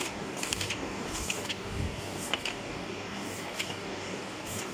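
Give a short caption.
Pages of a bound paper notebook being turned by hand: short, crisp paper rustles and flicks scattered through, over a steady low hum.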